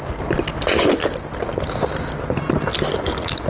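Close-up eating sounds: biting into and chewing a braised pork hock, with many short wet clicks and smacks and one louder, longer bite about half a second in.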